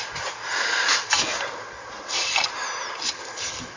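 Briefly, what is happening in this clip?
A dog whimpering faintly a few times, in short high whines.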